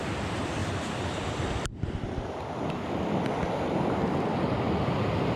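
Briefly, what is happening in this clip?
Steady rushing of a river's shallow rapids and small cascades over rock ledges.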